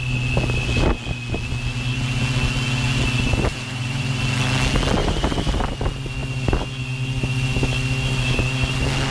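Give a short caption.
A multirotor drone's electric motors and propellers run steadily, heard from the aircraft itself: a low hum with a high whine above it. Wind buffets the microphone in irregular gusts.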